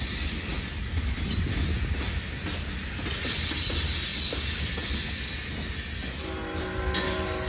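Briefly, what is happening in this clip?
Freight train's tank cars and covered hopper cars rolling past close by: a steady, loud rumble with rail and wheel noise.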